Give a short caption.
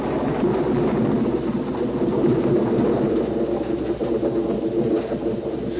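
Rain and thunder, a recorded storm effect. Rain fades in quietly.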